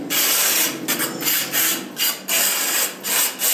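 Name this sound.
putty blade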